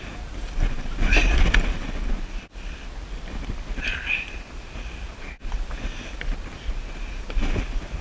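Low rumble of wind and handling noise on a body-worn camera's microphone, with scuffs of a hiker scrambling up bare granite. A short spoken word comes about half a second in, and another voice sound about three and a half seconds in.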